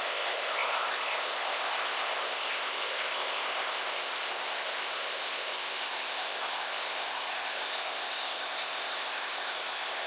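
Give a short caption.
Green John Deere farm stock tractor's engine running hard under load, dragging a weight-transfer pulling sled down a dirt track. The sound is loud and steady throughout.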